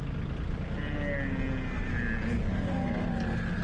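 A tractor engine runs steadily. Over it, from about a second in, a camel gives one long, low, drawn-out call that fades out near the end.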